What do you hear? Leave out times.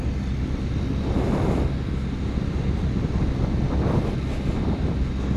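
Can-Am Spyder three-wheeled motorcycle engine running at low road speed with a steady low hum.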